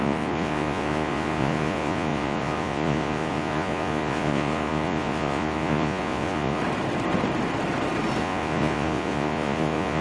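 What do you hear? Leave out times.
Semi truck heard from inside the cab while cruising: a steady engine drone with a few constant tones over the hiss of tyres on a wet road.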